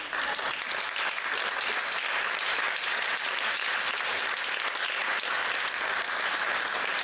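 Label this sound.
audience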